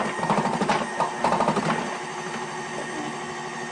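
KitchenAid 13-cup food processor motor running on low while its slicing disc cuts whole carrots into thick rounds, with the carrots feeding themselves down the tube. The choppy cutting clatter stops about two seconds in, leaving the motor running steadily.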